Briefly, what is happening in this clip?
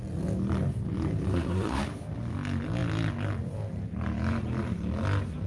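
UTV engines revving hard on and off the throttle, pitch rising and falling again and again, as the machines climb a rocky hill course under load.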